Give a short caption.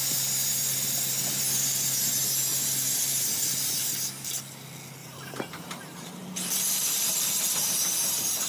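A few sledgehammer blows on a steel leaf spring on an anvil.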